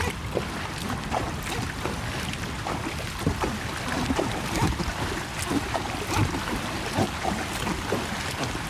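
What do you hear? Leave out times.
Kayak paddle strokes splashing and water rushing along the hull of an Oru Kayak Bay ST folding kayak paddled at a sprint, a steady wash of water with many short splashes throughout.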